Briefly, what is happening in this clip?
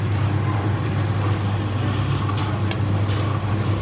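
A steady, loud low hum throughout.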